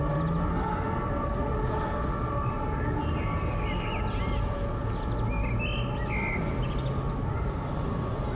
Paysage sonore du parc du Verney à Chambéry, au printemps.
France métropolitaine, France, 8 April 2019, 18:20